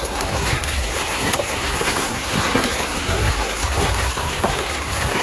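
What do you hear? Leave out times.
Shallow creek water running over rocks, with irregular splashing as dogs wade and trot through it, over a low steady rumble.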